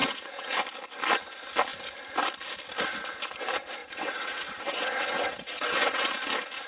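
Footsteps in boots crunching on packed snow at a walking pace, about two steps a second.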